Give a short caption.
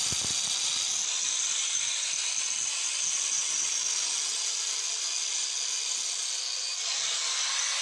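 Handheld electric angle grinder with a cutting disc cutting into a plastered masonry wall: a steady, loud, high-pitched grinding whine.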